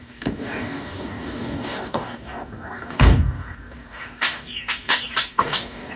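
A deck hatch lid swung shut onto its frame with one loud thump about three seconds in, after a couple of seconds of handling noise. A run of short, sharp clicks follows.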